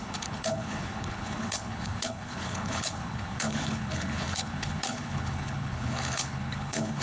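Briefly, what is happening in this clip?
Handboard tricks on a rough-topped picnic table.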